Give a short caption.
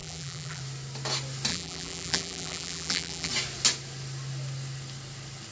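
Minced garlic sizzling in hot oil in a wok, frying toward golden brown, while a metal slotted spatula stirs it with sharp clicks and scrapes against the pan.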